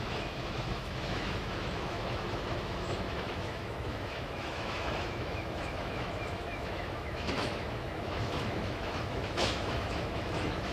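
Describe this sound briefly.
Diesel locomotive Y159 running as it slowly approaches hauling carriages, a steady low engine note that grows slightly louder.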